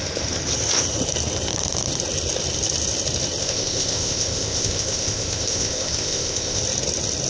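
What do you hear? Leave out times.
Small homemade wood-pellet stove burning under a pot of chicken cooking without water.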